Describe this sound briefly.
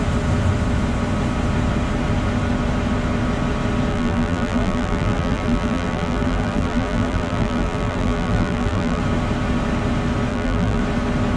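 John Deere 9520RX tractor engine running at a steady speed: a constant drone with an unchanging hum.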